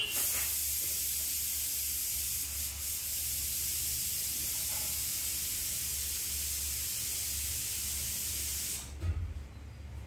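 Steady, even hiss that starts suddenly just after the start and cuts off suddenly about eight and a half seconds in, over a faint low hum.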